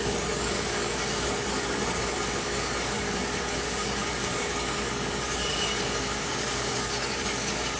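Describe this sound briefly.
Power saw running steadily with a constant hum, milling cherry wood.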